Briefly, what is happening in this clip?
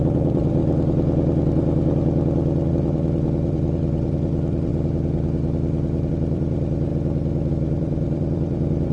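Ford Mustang GT's 5.0-litre V8 cold-starting through its factory Active Exhaust in Normal mode.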